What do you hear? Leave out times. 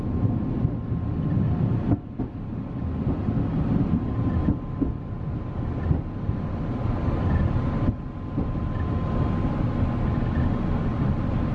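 Streetcar running on its rails, heard from inside the car: a steady low rumble from the wheels and running gear, with a faint steady high tone through most of it.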